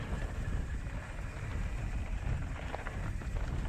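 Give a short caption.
Wind rumbling on the microphone of a mountain bike descending fast, with the rolling noise of the bike on a dirt trail.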